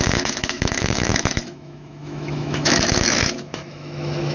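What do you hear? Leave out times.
MIG wire-feed welder tacking and stitch-welding a steel exhaust pipe joint.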